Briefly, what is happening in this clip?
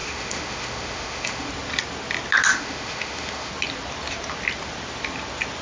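Cat crunching dry kibble from a raised bowl: scattered small clicks and crunches of chewing.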